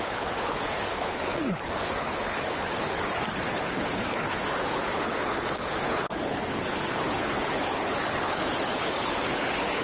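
Steady rush of river water tumbling over rocks in shallow rapids below a dam.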